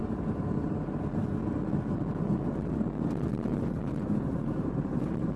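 Car driving, heard from inside the cabin: a steady rumble of engine and tyre noise.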